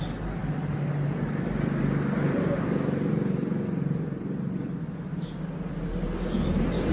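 Steady low rumble of a motor vehicle engine, swelling near the end.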